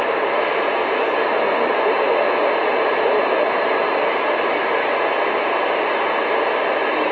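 Radio receiver hissing with steady static on an open channel while no one transmits; the needle of its signal meter rests near the bottom of the scale. A faint low tone joins the hiss near the end.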